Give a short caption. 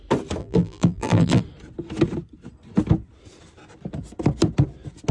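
Irregular sharp plastic knocks and clicks as the stock air box lid is seated over the air filter and clipped shut.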